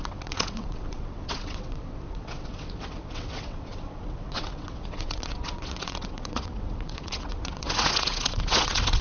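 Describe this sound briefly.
Clear plastic bags crinkling in irregular bursts as hands pick up, squeeze and turn over the bagged squishy toys.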